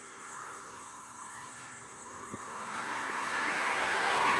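A motor vehicle passing on the road: its noise swells over about two seconds to a peak near the end, then starts to fade. Insects chirp steadily in the background.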